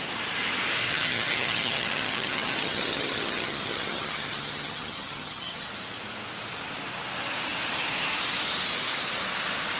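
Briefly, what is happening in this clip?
Steady roadway traffic, with motorcycles and trucks passing close by, swelling as each vehicle goes past.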